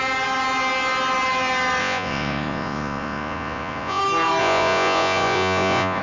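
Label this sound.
truck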